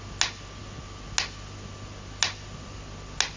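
Pyramid-cased clockwork pendulum metronome ticking steadily, about one tick a second.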